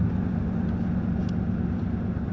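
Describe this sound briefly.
A 1990 Chevy K1500's 5.7L 350 V8 exhaust through a muffler with no catalytic converter, heard from inside the cab while driving.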